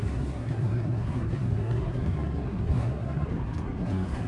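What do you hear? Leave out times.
Ride noise inside a city bus underway.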